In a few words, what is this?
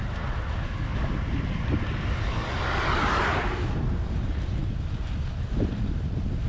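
wind noise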